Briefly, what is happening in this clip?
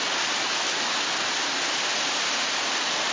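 Freight train of covered hopper wagons rolling past.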